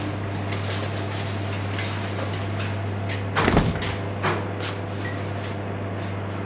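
Glass door of a shop's drinks fridge being opened and bottles handled: scattered light clicks and knocks with one louder thump about three and a half seconds in, over a steady low hum.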